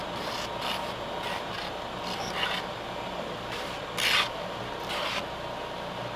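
Benchtop oscillating belt sander running steadily, with the edge of a fiberglassed wooden paddle blade pressed to the belt in short passes. Each pass gives a brief rasping grind; the strongest comes about halfway through. The belt is grinding off the excess cured fiberglass and epoxy that overhangs the blade's edge.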